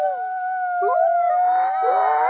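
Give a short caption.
Two wolves howling together in chorus. Long held howls overlap at different pitches, some sliding up and down.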